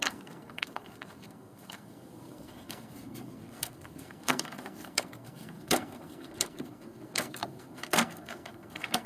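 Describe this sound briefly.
Plastic moisture barrier sheet being peeled off a car door's sticky adhesive, crinkling with many irregular sharp clicks and crackles.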